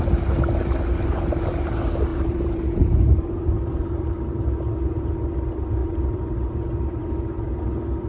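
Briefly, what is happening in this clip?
A small fishing boat's motor running steadily at a constant pitch while under way.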